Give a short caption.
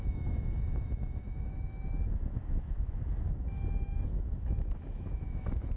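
Strong wind buffeting the camera microphone during a paraglider flight. Over it, a flight variometer beeps.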